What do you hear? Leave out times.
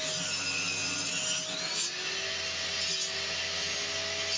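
A few light wooden knocks.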